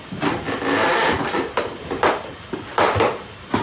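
Off-camera handling noise in a small room: a few scattered knocks and clicks with a stretch of soft rustling, as objects are picked up and moved about.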